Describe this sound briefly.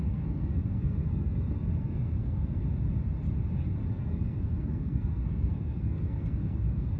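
Boeing 757-200 engine and airflow noise heard inside the cabin on approach with the flaps extended.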